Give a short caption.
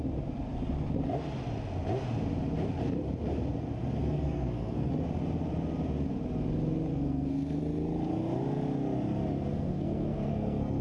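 Kawasaki sport motorcycle's engine running under way, its pitch rising and falling as it speeds up and slows down.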